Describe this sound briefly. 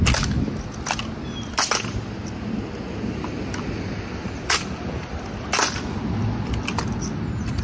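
Drill rifles being spun, caught and slapped by hand: a string of sharp clicks and slaps with some rattle, over a steady low rumble.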